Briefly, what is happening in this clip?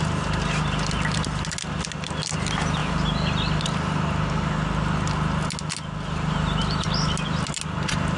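Cooked lobster tails being cracked and peeled by hand: scattered sharp cracks and clicks of breaking shell over a steady low hum.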